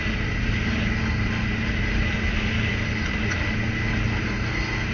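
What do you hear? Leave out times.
ATV engine running steadily under way on a gravel dirt trail, with tyre and wind noise and a steady high whine.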